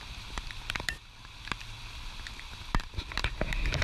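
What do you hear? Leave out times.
Steady rain with frequent sharp taps and knocks.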